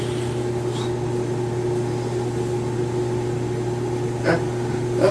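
Steady low background hum with a faint constant tone above it. Two short soft clicks come about a second before the end, less than a second apart.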